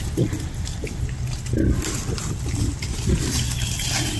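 Berkshire pigs grunting softly: three short, low grunts about a second and a half apart, the middle one the loudest.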